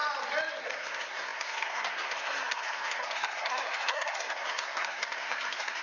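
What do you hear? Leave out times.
Concert audience applauding, with voices calling out over the clapping, just after a jazz number ends.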